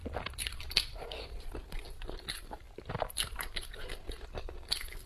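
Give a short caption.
A person chewing and biting braised potato and pig trotter close to a clip-on microphone: wet mouth smacks and many short, sharp, irregular clicks.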